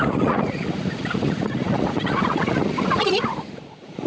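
Surf breaking on a beach with wind buffeting the microphone, and short calls mixed in. A brief sharp sound about three seconds in, after which the sound drops away.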